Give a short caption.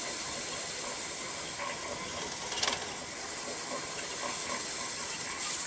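Wood lathe starting up and spinning a Siberian elm and resin bowl while a hand presses abrasive paste against it.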